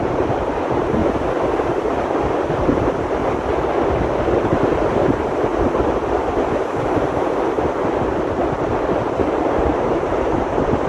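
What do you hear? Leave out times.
Steady wind blowing across the microphone: a constant rushing with an uneven low rumble of buffeting.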